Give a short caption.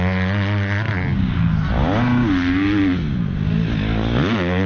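KTM motocross bike's engine revving hard through corners and straights, its pitch rising and falling over and over as the rider opens and closes the throttle.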